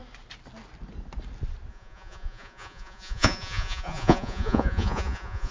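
Sledgehammer striking a galvanised steel scaffold tube set inside a brick pillar: a sharp metallic clang with a brief ring nearly three and a half seconds in, then several heavier knocks and rumbling masonry, and another ringing clang near the end. The blows send shock through the pipe to crack the concrete and bricks around it.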